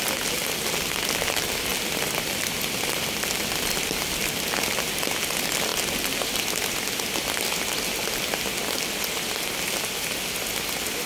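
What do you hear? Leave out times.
Steady rain falling, individual drops ticking sharply on a hard surface over an even patter.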